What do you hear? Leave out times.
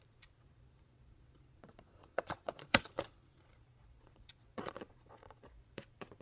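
Scissors snipping the wire twist ties that hold plastic toy figures to a cardboard package tray.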